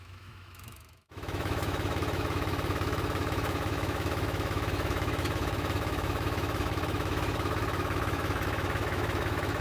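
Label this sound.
tractor engine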